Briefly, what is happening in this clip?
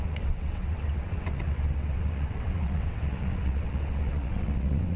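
Steady low rumble with a faint hum, picked up by a camera fixed to a small fishing boat.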